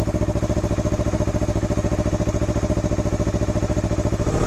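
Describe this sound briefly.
2017 Yamaha R3's parallel-twin engine through an Akrapovic slip-on exhaust, with the catalytic converter still fitted.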